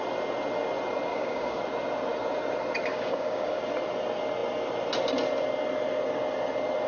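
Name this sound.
screwdriver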